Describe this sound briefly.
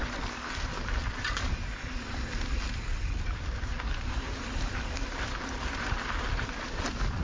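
Mountain bike rolling fast down a dry, rocky dirt trail: tyre roar and scattered clicks from the bike over the ground, mixed with wind buffeting the microphone.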